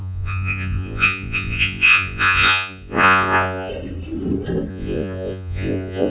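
A spatula scraping and knocking against a steel kadai while milk custard is stirred, in a run of short strokes with one sharp, louder knock about three seconds in. A low steady hum runs underneath.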